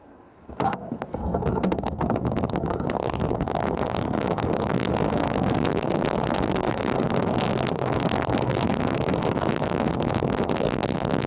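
A sharp click about half a second in, then loud wind rush and road rattle on a bicycle's handlebar camera as the bike sets off from a standstill and picks up speed.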